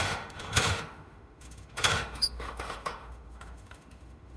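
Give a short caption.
A wire birdcage rattles and scrapes in irregular bursts while a rosy-faced lovebird clambers about its bars.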